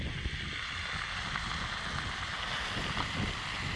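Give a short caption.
Wind buffeting the microphone in an unsteady low rumble, over a steady hiss.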